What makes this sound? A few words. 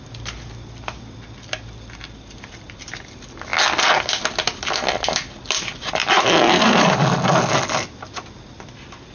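plastic wrapper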